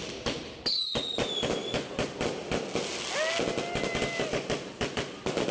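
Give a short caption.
Fireworks going off in a dense, continuous run of sharp pops and crackles from multiple shots fired in quick succession.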